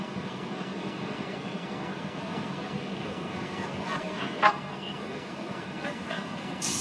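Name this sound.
traffic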